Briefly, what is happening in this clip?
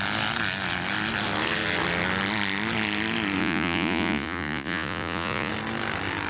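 Motocross bike engines revving, their pitch rising and falling again and again as the bikes accelerate and back off around the track.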